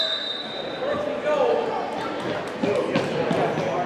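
A referee's whistle blast, ending just after the start, stopping play over a scramble on the floor, followed by spectators' and players' voices in a large gym with a few sharp knocks on the court.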